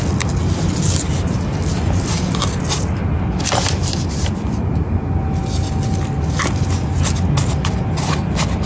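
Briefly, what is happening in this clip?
Steady low hum of city traffic, with scattered sharp clicks and rustles from plants being handled and trimmed.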